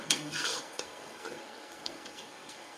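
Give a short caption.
Metal spatula stirring and scraping gram flour roasting in ghee in a metal kadhai, with rasping scrapes and four sharp clinks of the spatula against the pan. The besan is being roasted through so it is no longer raw.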